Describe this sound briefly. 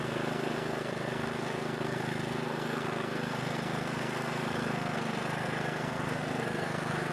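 Walk-behind brush hog mower's engine running steadily as the mower is pushed through grass and weeds.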